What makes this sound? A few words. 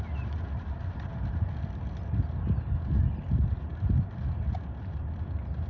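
footsteps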